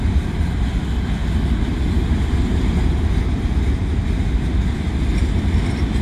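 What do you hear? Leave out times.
Freight cars of a Union Pacific manifest train rolling past: a steady rumble of wheels on rail, with wind noise on the microphone.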